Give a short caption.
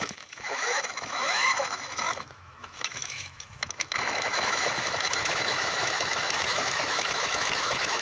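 RC car's motor and gears whining as it drives over a dirt lane, with wheel and gravel noise. It runs in a few short bursts.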